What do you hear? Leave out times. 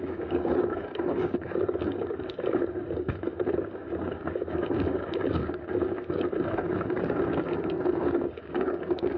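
Mountain bike climbing slowly on a snowy trail: steady tyre noise on snow, with frequent small clicks and rattles from the bike.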